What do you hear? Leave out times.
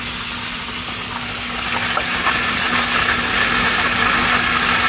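Marinated mutton shanks sizzling as they shallow-fry in hot oil in a nonstick pan, with a few light clicks of tongs against the shanks and pan as they are turned.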